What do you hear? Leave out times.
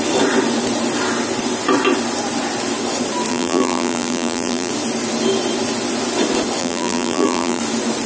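Batter balls frying in oil in a ponganalu (paniyaram) pan, a steady soft sizzle, with light clicks of a metal fork and spoon against the pan as they are turned.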